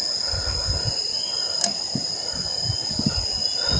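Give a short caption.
Steady high-pitched insect drone, with several runs of short bird chirps over it. Scattered soft knocks and scrapes from an arm reaching into a tree-hollow nest.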